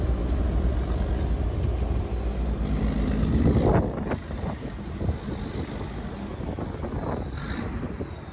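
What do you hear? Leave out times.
Diesel tractor engines at a silage clamp: a low rumble.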